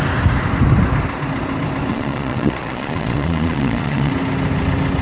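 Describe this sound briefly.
John Deere 710L backhoe loader's diesel engine running steadily while the backhoe boom and bucket are worked, with a steady hum and a few sharp knocks.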